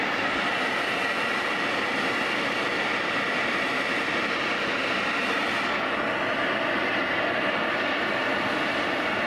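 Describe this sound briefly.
An electric hot-air blower switched on and driving air into a burning wooden block, fanning it into a jet of flame.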